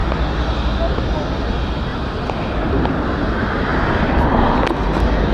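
Busy street ambience: a steady low rumble with indistinct voices of passers-by, and one sharp click about four and a half seconds in.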